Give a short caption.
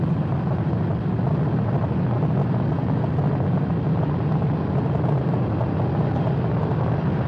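Kawasaki C-1 jet transport's two engines spooling up to takeoff power.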